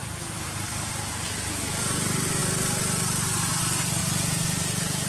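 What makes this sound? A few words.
vehicle engine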